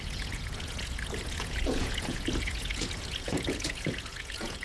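Water trickling from a leaking bathroom pipe, with irregular drips splashing.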